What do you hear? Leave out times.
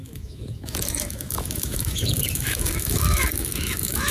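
Open wood fire crackling under a pot of water heating toward the boil.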